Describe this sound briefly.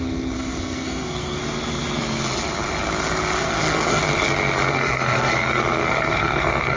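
FMS T-28 Trojan RC model plane taxiing in: its HobbyKing sound module plays a simulated piston-engine idle over the whir of the electric motor and propeller.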